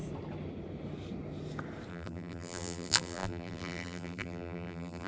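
Steady low hum of an idling outboard motor, with a single sharp click about two and a half seconds in.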